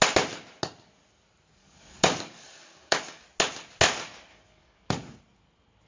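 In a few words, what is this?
firecracker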